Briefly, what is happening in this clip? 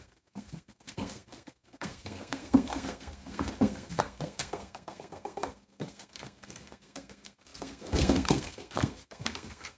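Cardboard boxes being scratched, knocked and rustled as a Bengal cat scrambles over and into them.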